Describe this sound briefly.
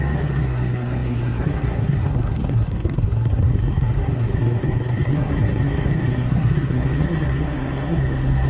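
A vehicle engine running steadily.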